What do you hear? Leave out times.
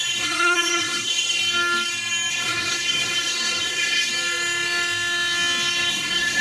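Spindle of a 4-axis CNC stone carving machine running at a steady pitch while its water-cooled cutter carves a stone column, a constant whine over a hiss.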